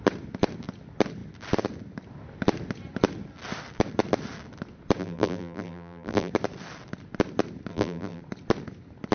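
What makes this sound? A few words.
fireworks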